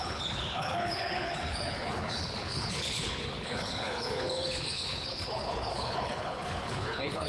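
Basketball game on a hardwood gym floor: the ball bouncing as it is dribbled, sneakers squeaking in many short high chirps, and players' voices calling out, all echoing in the hall.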